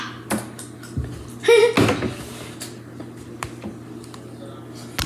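A child eating rice off a spoon: scattered sharp clicks and taps of the spoon, with mouth sounds. The loudest comes about two seconds in, with a short vocal sound, and another sharp click comes near the end.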